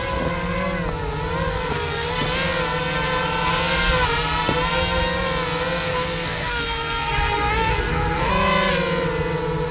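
HK 250 mini quadcopter's electric motors and propellers whining as it hovers, the pitch wavering up and down with the throttle corrections, with a brief rise near the end.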